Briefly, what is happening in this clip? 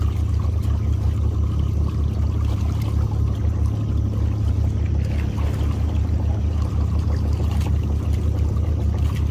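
Water pouring and trickling off a crab trotline as it runs up over the boat's side roller, over a steady low motor hum.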